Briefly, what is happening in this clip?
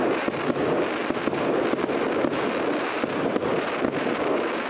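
Firework cake firing in a dense, rapid barrage of launches and bursting shells.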